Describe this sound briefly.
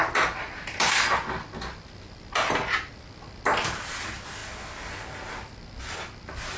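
Irregular clicks, knocks and short rustles of hands handling wires and plastic parts during wiring work, about ten separate handling sounds spread unevenly.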